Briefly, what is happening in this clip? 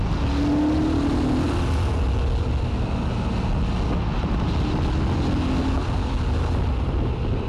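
Yamaha MT-07 parallel-twin engine running under heavy wind noise. The engine note rises briefly several times as the bike accelerates.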